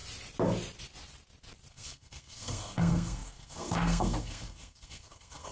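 Three dull knocks as a heavy lump of bread dough is turned out of a stainless steel mixing bowl onto a granite countertop, the bowl and dough striking the stone: one knock, then after a pause two more about a second apart.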